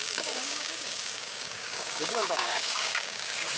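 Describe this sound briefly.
Squid rings frying in oil in a large metal kadai, sizzling steadily while a spatula stirs them, with a few sharp scrapes and clicks of the spatula against the pan.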